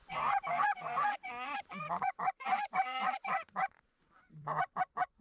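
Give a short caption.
Hunters blowing goose calls at a flock of geese.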